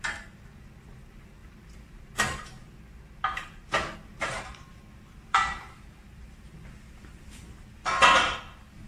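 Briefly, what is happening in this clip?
Scattered short clicks and knocks of a screwdriver and a printer carriage cover being handled as the cover is unscrewed and lifted off.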